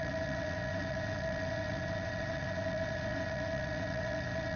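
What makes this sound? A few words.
hum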